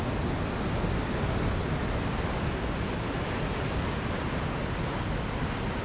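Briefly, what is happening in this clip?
Heavy ocean surf breaking among rocks and sea stacks: a steady, even roar of whitewater with no single crash standing out.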